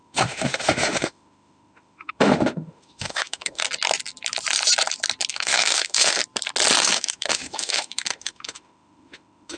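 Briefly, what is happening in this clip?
A sealed trading-card box being torn open by gloved hands: irregular bursts of tearing and crinkling of the wrapper and cardboard, with short pauses between them, as the lid is opened and the stack of cards pulled out.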